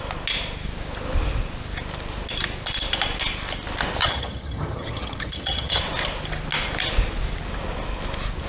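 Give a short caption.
Close handling noise from gear being set up.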